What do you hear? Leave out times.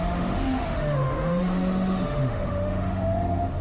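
Drift car's engine revving hard with tyres squealing.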